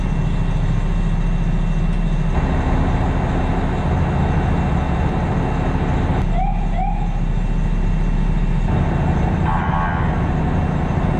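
Fire ladder truck's diesel engine running steadily, with two short rising siren chirps about six and a half seconds in.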